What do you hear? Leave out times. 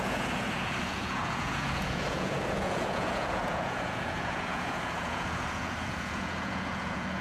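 John Deere tractor's diesel engine running steadily under load, pulling a reversible plough through the soil.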